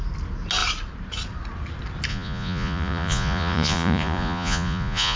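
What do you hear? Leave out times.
Eating soup with a spoon: several sharp clinks of a metal spoon against the dish.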